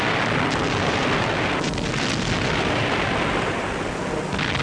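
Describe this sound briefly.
Heavy artillery fire and bomb explosions from an old newsreel soundtrack.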